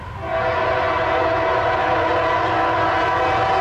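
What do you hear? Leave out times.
Union Pacific freight train passing: a Nathan K3HA three-chime locomotive horn sounds a series of long blasts over the locomotives' low rumble.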